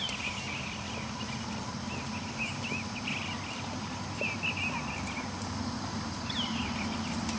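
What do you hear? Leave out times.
Birds chirping in many short, scattered calls over a steady low rumble.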